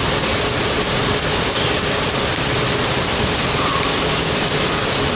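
An insect chirping steadily in a fast, even rhythm of about five chirps a second, over a steady hiss.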